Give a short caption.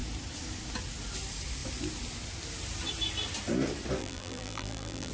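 Bacon, sliced sausage and burger patties sizzling steadily on a hot flat-top griddle.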